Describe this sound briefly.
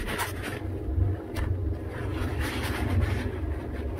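Cloth rag rubbing over a polished metal EGR valve body, a faint, continuous scratchy wiping in many short strokes.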